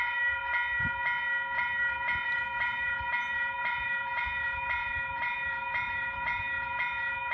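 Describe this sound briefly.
Level crossing warning bell ringing in a rapid, even, repeated pattern as the crossing lights flash and the barrier lowers.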